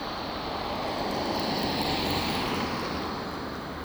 Sound effects > Vehicles
tampere car14
car passing by near Tampere city center
car, vehicle, automobile